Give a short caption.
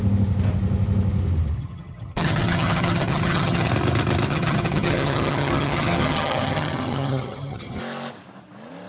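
A vehicle engine droning steadily and evenly.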